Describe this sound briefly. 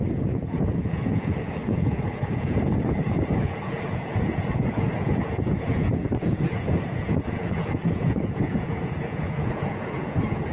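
Running noise of an Indian Railways express train, heard from inside a coach by the window: a steady rumble of the wheels on the track with frequent short clattering knocks.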